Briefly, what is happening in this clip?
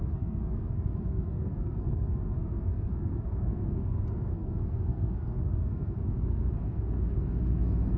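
Car driving on the road.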